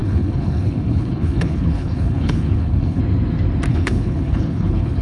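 Steady cabin noise inside an Airbus A320 on final approach: a deep rumble of engines and airflow. Several sharp clicks or rattles come over it between about one and a half and four and a half seconds in.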